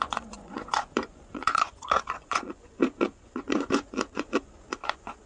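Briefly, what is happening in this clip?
Close-miked biting and chewing of a lump of Novy Oskol chalk.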